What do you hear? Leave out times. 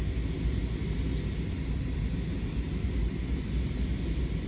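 Steady cabin noise inside an Airbus A320-200 airliner descending on approach: an even, deep rumble of engines and airflow with a fainter hiss above it.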